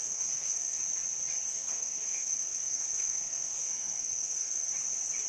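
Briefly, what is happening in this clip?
Insects droning steadily at a high pitch, with a few faint ticks.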